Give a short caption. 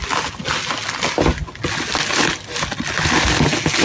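Plastic packaging being unwrapped by hand: a plastic courier mailer and black bubble wrap with clear tape crinkling, rustling and tearing in irregular bursts.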